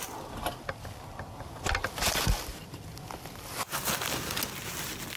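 Handling noise of a camera being knocked down into dry brush: scuffing and rustling, with three heavy thuds in quick succession about one and a half seconds in, then lighter rustling and clicks.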